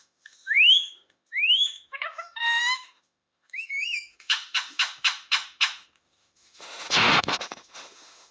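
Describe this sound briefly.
Caged rose-ringed parakeet calling.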